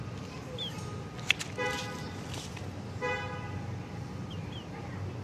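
A vehicle horn toots twice in short blasts about a second apart, over steady background noise. A few faint high chirps come from birds.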